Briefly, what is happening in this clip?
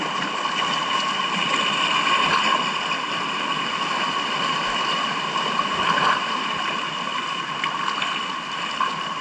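Steady wash of sea water and surf around shoreline rocks.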